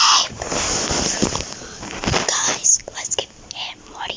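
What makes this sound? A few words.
whisper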